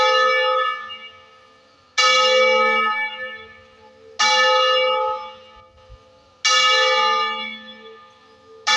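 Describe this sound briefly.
A church bell tolling.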